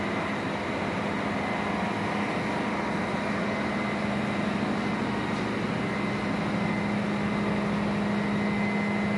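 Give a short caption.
Ship's engine-room machinery running steadily and loudly, with a strong low hum that holds one pitch throughout.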